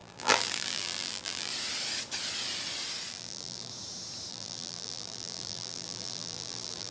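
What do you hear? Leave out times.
Aerosol spray can of primer hissing as it is sprayed onto steel plate, the hiss broken by many short clicks and stops.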